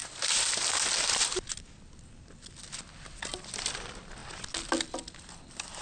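Dry brush crunching early on, then a wood campfire crackling with scattered sharp pops.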